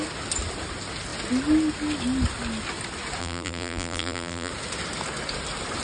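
Small hail and rain falling steadily, an even patter with a few sharper ticks. A person's voice sounds briefly about one and a half seconds in.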